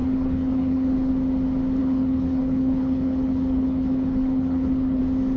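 Vehicle-mounted turbo mist-blower sprayer running at full output, blasting pesticide mist: a loud, steady drone with one strong unchanging hum.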